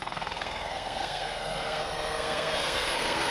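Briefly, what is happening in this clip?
Airbus Helicopters EC120B Colibri, single Turbomeca Arrius 2F turboshaft, lifting off and climbing away: a steady high turbine whine over the rotor noise.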